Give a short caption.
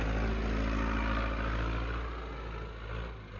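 Case 1845C skid steer's diesel engine running loudly.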